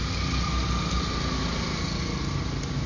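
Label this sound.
traffic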